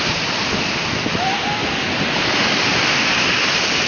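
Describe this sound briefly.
Steady sea surf washing against the sea wall, mixed with wind gusting across the phone's microphone.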